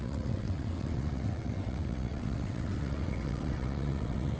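A 1959 Cadillac's V8 running at low revs as the car rolls slowly past, a steady low engine note.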